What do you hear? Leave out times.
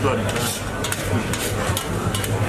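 Metal spoons and forks scraping and clicking against stainless steel plates as rice is shovelled up quickly, with many short scrapes and clinks, over a steady low hum.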